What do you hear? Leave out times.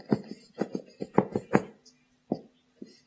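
Handwriting: a series of short, faint, irregular strokes as words are written out by hand.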